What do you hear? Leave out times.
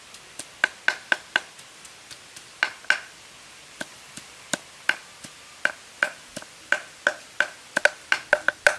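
Cleaver chopping on a wooden chopping block.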